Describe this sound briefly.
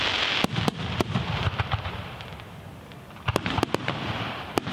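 Aerial fireworks shells bursting and crackling.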